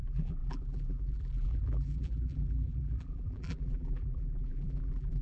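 A Toyota 4x4's engine running, heard from inside the cab as a steady low rumble that swells for about a second, one and a half seconds in. A few short clicks are heard over it.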